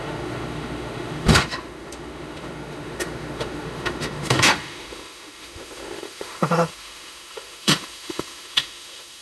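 Microwave oven running with a steady hum, broken about one and a half seconds in by a sharp, loud bang as an egg bursts inside it. A few small pops follow, then a second loud pop about four and a half seconds in, after which the hum stops; scattered clicks and knocks come later.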